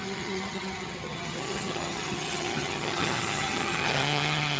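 Several chainsaws running at once while carving wood, their engine notes held steady and shifting slightly in pitch, with a lower-pitched saw joining about four seconds in.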